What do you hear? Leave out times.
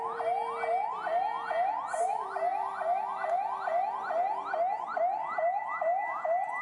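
Ambulance siren sounding a fast yelp.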